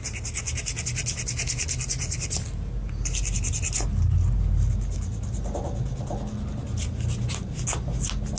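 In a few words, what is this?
nail file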